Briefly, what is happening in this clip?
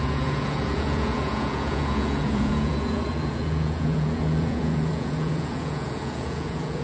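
Class 170 Turbostar diesel multiple unit pulling away from the platform, its underfloor diesel engines running under power with a steady low hum that grows louder as it gathers speed.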